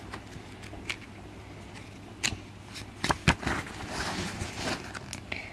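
Stiff card pages of a small paper pad being turned and handled, with a few soft clicks and rustles of the card.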